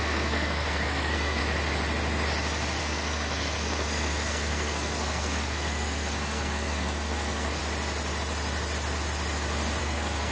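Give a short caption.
Sawmill band saw running as it saws a trembesi (rain tree) log lengthwise into a slab: a loud, steady mechanical drone with hiss, its tone shifting abruptly a few times.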